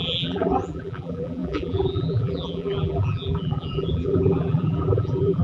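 Domestic pigeons cooing in a continuous low murmur, with short high chirps from small birds scattered throughout.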